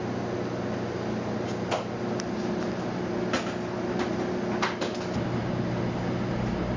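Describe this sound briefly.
Commercial kitchen ambience: a steady machine hum with about four short, sharp clinks and knocks of metal kitchenware.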